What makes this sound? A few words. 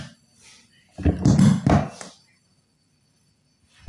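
microphone tapping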